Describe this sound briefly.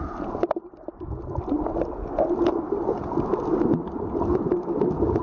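Muffled underwater sound picked up by a camera held below the surface.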